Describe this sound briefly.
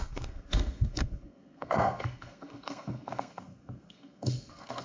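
Handling noise on a GoPro camera: a few light clicks as fingers work at the camera.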